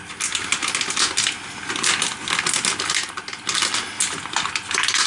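Small plastic parts bag crinkling as it is handled, with irregular light crackles and clicks.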